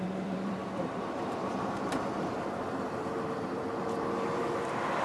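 Steady engine and road noise of vehicles driving in convoy, heard from a moving vehicle, slowly getting louder. A faint engine tone rises slightly about three seconds in.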